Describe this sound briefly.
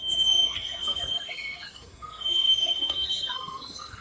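Metal clanks and clicks from hand work on a stopped heavy lathe's large chuck.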